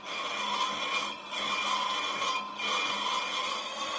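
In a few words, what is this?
metal rasping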